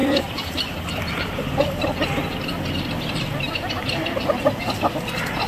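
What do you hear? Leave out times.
Flock of chickens clucking, with many short, quick clucks throughout.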